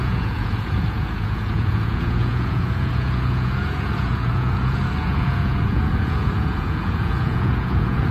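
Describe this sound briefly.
Kubota M6040SU tractor's diesel engine running steadily as the tractor drives its rear rotary tiller through mud, with a faint wavering whine above the engine note.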